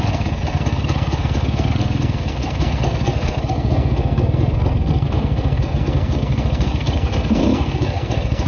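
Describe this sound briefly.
KTM 300 XC-W two-stroke enduro motorcycle running under way on a trail.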